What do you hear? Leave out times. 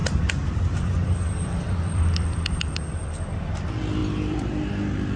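Low steady rumble of a motor vehicle engine.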